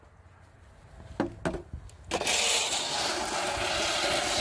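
Two short knocks, then, from about halfway, a snow shovel's blade scraping steadily along asphalt as it pushes a thin layer of snow.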